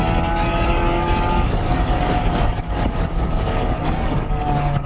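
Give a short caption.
Inside the cabin, a Porsche 968's 3.0-litre four-cylinder engine runs hard on track, its pitch climbing in long pulls that break at gear changes.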